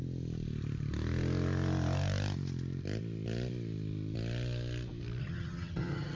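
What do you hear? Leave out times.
Small single-cylinder four-stroke Kawasaki KLX pit bike engine revving, its pitch climbing and dropping several times as the rider works the throttle and gears through the turns.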